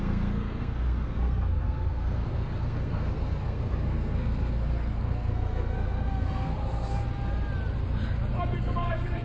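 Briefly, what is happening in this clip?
Busy street ambience.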